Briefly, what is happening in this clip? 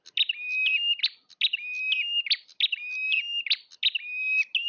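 A prenjak, a small Indonesian warbler, singing loud, rapid bursts of repeated shrill chirps.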